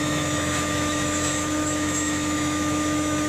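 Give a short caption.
Trawler's engine and hydraulic net drum running steadily while the bridles and net are wound in: a constant machine drone with a steady hum.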